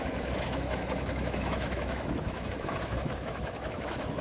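Fordson Dexta tractor running as it pulls a McCormick reaper and binder, with the binder's ground-driven cutter and knotter mechanism clattering rapidly and steadily as it cuts and ties oats.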